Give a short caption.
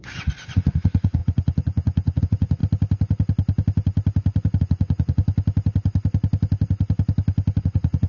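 Suzuki Raider R150 Fi's single-cylinder engine running through a VMAX aftermarket exhaust.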